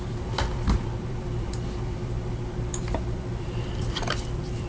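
Hands handling a trading-card printing plate: two light knocks about half a second and a second in, then a few faint clicks and a soft rustle, over a steady low hum.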